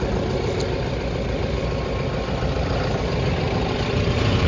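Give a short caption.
Mahindra Bolero Maxx pick-up's diesel engine idling steadily with the bonnet open.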